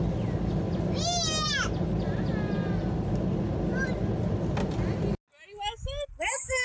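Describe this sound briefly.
Babies and toddlers babbling and squealing in short bursts.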